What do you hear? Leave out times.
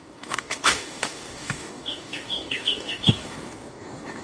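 Dry fallen bamboo leaves crunching and rustling underfoot and under the hands as the shoots are dug and cut, with a few sharp knocks. A bird calls again and again in short quick series of high notes.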